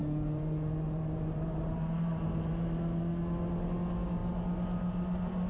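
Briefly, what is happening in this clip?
Race car engine heard from inside the cockpit, pulling under load with revs slowly climbing.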